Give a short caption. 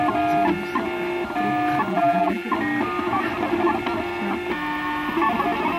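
MakerBot Thing-O-Matic 3D printer printing.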